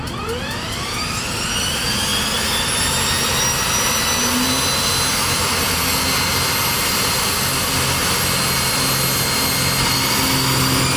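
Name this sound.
turboprop engine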